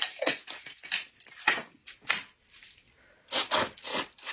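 Close-up eating sounds: a series of short wet slurps and mouth noises, with a cluster of loud slurps as a mouthful of noodles is sucked in, about three and a half seconds in.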